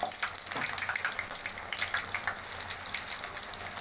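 Gram-flour-battered green chillies (mirchi bajji) deep-frying in hot oil in a kadai: a dense, steady crackle and sizzle of fine pops. This is the second fry on high flame, which crisps the outer batter.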